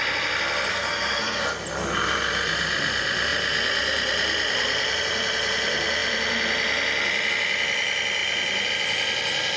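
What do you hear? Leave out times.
Radio-controlled model bulldozers and road roller running.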